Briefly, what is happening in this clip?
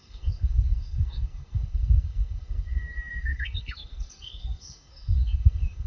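Wind buffeting the microphone in gusts of low rumble.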